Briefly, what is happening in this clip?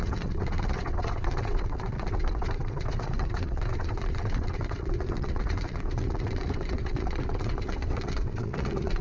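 Wooden roller coaster train climbing its chain lift hill: the lift chain runs with a steady clanking rattle, with a constant stream of clicks over a heavy low rumble.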